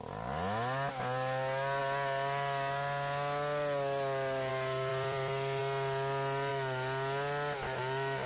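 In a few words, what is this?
chainsaw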